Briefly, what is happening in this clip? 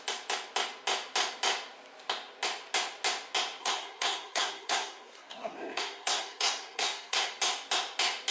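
Hammer tapping a driver to seat the pinion seal into the nose of a GM 8.2-inch 10-bolt rear axle housing.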